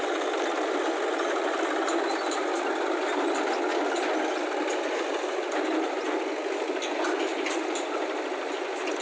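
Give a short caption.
Tractor diesel engine running steadily under load.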